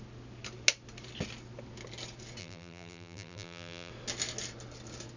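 Handling noise from a tape measure being moved along a plastic toy spaceship: a few sharp clicks and taps in the first second and a half, then faint rustling and light tapping, a little louder past four seconds.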